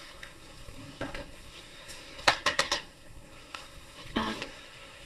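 Kitchen handling sounds: a wall cupboard opened and things picked up and set down at a counter, giving a series of separate knocks and clinks.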